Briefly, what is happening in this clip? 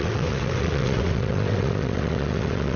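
Nissan 300ZX's twin-turbo 3.0-litre V6 running after being started following long storage, its note shifting a few times. It runs evenly, with no unusual noises: a sign the engine is turning over correctly.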